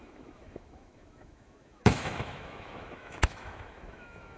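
Aerial fireworks display: a shell bursts with a loud boom about two seconds in that rumbles away, followed by a single sharp crack over a second later.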